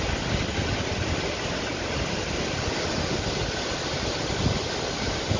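Large waterfall in heavy flow after days of rain: a steady rush of falling water.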